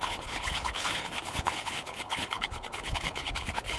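Ferrocerium rod struck repeatedly with the spine of a bushcraft knife: a fast run of short, sharp rasping scrapes, several a second, throwing sparks to light a fire.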